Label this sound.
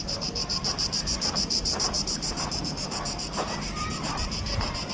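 cicada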